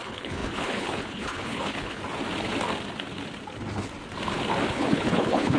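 Hollow plastic ball-pit balls clattering and rustling against each other in a continuous jumble as a capuchin monkey moves about among them.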